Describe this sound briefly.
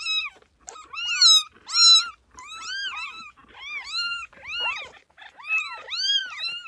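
Very young kitten mewing.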